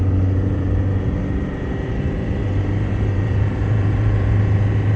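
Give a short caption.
Car engine and road noise heard from inside the cabin while driving.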